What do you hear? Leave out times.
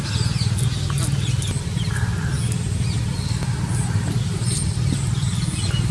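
Steady low rumble of an engine or traffic, with small birds chirping faintly over it now and then.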